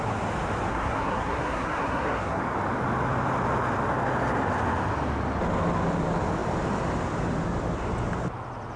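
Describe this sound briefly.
Outdoor road traffic noise.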